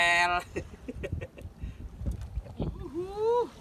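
A man's short exclamation, then a quieter stretch of sea water moving against a small wooden boat with a few faint knocks, and a voice rising in pitch about three seconds in.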